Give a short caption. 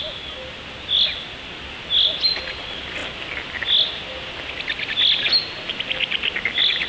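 Woodland songbirds singing.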